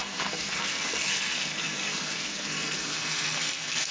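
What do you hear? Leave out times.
Salmon fillets frying in oil in a cast-iron skillet: a steady sizzle, with a few faint clicks.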